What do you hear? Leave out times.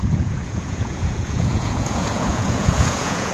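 Small Baltic Sea waves washing in over a pebble and boulder shore.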